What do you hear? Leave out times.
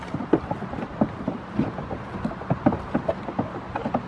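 Goat kids' hooves tapping and clattering irregularly on a wooden platform as they scuffle and spar.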